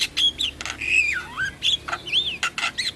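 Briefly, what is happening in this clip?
Javan myna singing a fast, varied medley of short whistles, gliding notes, harsh squawks and clicks, with barely a pause between notes.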